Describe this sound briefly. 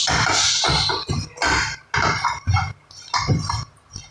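A wooden spatula knocking and scraping in a frying pan while stirring ground nuts and raisins.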